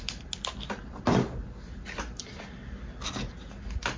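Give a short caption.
Keypad buttons on a Baofeng UV-5R handheld radio clicking in a quick run of presses.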